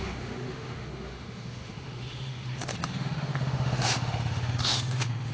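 A low, steady engine hum runs throughout. Over it, packing tape is picked and peeled off a cardboard parcel, giving three short scratchy rips about two and a half, three and a half and four and a half seconds in.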